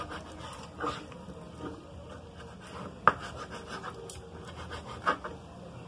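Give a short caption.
Knife and fork cutting cooked tripe into strips on a plastic cutting board: quiet, irregular taps and scrapes of the blade on the board.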